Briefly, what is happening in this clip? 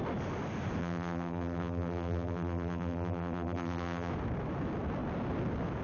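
Steady rush of wind over the microphone of a moving motorcycle, with the motorcycle's engine and road noise beneath it.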